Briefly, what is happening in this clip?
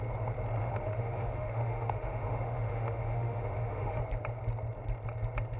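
Steady low rumble of wind and road vibration picked up by a handlebar-mounted GoPro Hero 4 on a moving bicycle, with scattered sharp clicks and rattles from bumps in the road.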